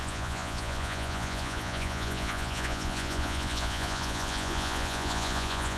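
Shallow garden stream trickling and babbling steadily around stepping stones, with many small splashes and drips.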